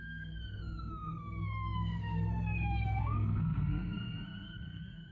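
Fire engine going by with its siren wailing, heard from inside a car: the siren's pitch slides slowly down, then sweeps back up about three seconds in. Under it the truck's engine rumbles, loudest as it passes about three and a half seconds in.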